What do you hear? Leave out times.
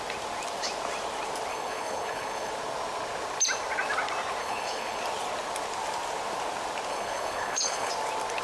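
Wild turkeys calling, faint.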